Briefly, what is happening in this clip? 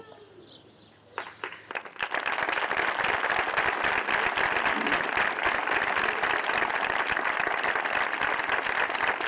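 A crowd applauding.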